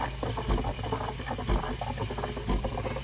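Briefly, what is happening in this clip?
Espresso machine steam wand, with its frothing attachment set to Cappuccino, hissing steadily into milk in a glass, with small irregular crackles and gurgles as the milk froths and heats up.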